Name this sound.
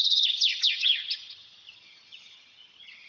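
bird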